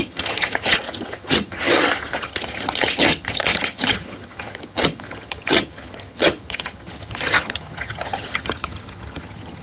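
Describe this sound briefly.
Glossy slime with small beads mixed in, squeezed and stretched by hand: a run of wet crackles and pops.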